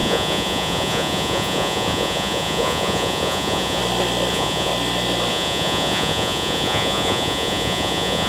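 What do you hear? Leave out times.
Steady electrical hum of running aquarium equipment, with a constant high whine over a hiss, unchanging throughout.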